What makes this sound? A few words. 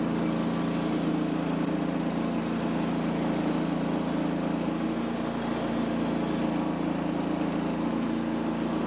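sawmill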